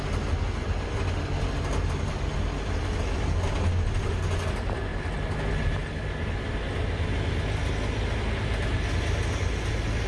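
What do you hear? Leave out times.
A vehicle driving, its engine and road noise running steadily, with a horn sounded along the way.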